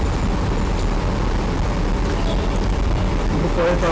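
Loud, steady low rumble of air buffeting the microphone, drowning the room; a man's voice comes in near the end.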